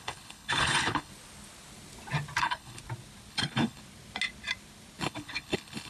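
Metal kebab skewers being lifted out of their holders in an electric shashlik maker. A short scrape comes about half a second in, followed by a few scattered clicks and clinks of metal on metal, the sharpest about four and a half seconds in.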